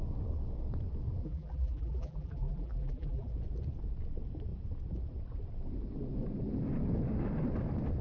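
Deep, steady rumble of a volcanic eruption with faint scattered crackles, swelling louder and fuller about five and a half seconds in.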